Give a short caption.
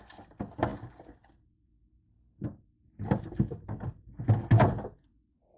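Rummaging in a refrigerator's lower drawer.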